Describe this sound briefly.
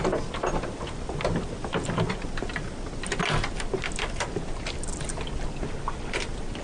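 Footsteps on the wooden planks of a jetty, a string of irregular knocks.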